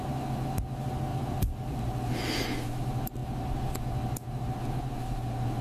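A steady low mechanical hum with a faint higher tone held above it, and about five short, light clicks scattered through it.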